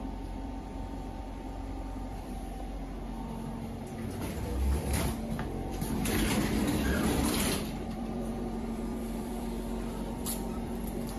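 ZiU-682 trolleybus heard from inside the passenger cabin: a steady electric hum over a low running rumble, with a short louder bump about four and a half seconds in and a louder rushing noise lasting about a second and a half around six and a half seconds in.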